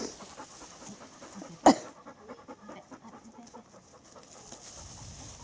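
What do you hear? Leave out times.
Bernese mountain dog panting.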